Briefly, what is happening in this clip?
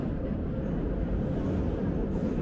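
St. Petersburg metro train heard from inside the carriage: the steady, loud rumble of the wheels on the rails and the car running along the track.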